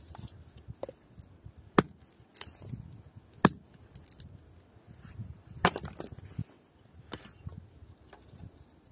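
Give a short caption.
Hatchet chopping and splitting kindling on a wooden stump: sharp, irregularly spaced strikes of the blade into wood.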